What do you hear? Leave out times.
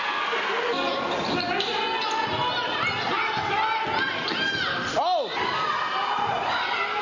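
Basketball game sound in a large gym: the ball bouncing on the hardwood court and a steady din of many voices calling and talking throughout.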